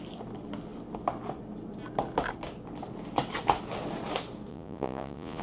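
A long cardboard box being handled and opened by hand: scattered scrapes, taps and rustles as the flap is worked open and the box is lifted and tipped to slide its contents out.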